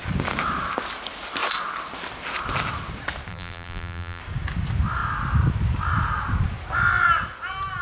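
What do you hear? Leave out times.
A bird calling several times in short separate calls, the last ones coming closer together, over a low rumbling noise.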